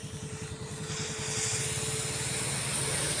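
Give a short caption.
Small underbone motorcycle running as it is ridden on a wet road in the rain, with tyre hiss on the wet asphalt and rain noise.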